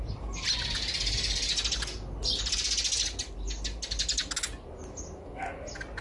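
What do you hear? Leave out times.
Eurasian tree sparrows chirping at a seed feeder.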